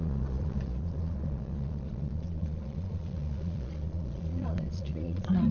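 Steady low rumble inside a moving gondola cabin, with a voice murmuring near the end.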